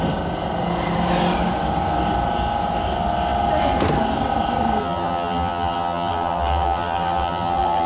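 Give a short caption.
Steady mechanical hum.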